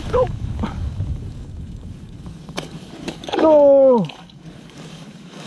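Low rumble of leaves and grass brushing against a body-worn camera as the wearer pushes through weeds, with a short voice sound about half a second in. About three and a half seconds in comes the loudest sound, a man's loud drawn-out cry falling in pitch, most likely in dismay at a fish lost.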